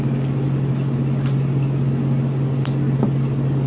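Steady low hum of room background while a silicone fitness-tracker band is handled, with two light clicks close together about three seconds in.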